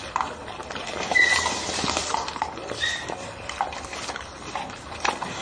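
Several dogs' claws clicking and tapping irregularly on a hard floor as they mill around close by, with a couple of short high-pitched squeaks.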